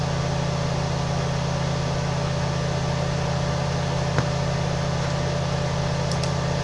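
Steady low hum with a faint hiss, unchanging throughout, with one faint click about halfway through and a few faint ticks near the end.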